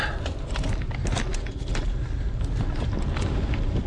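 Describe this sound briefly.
Mountain bike ride on a dirt trail: wind buffets the microphone and the bike clicks and rattles over the bumps, while the rider breathes hard.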